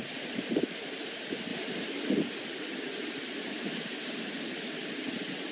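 Steady rushing noise of floodwater mixed with hail pouring through a street in a hailstorm downpour, with a few brief low thumps.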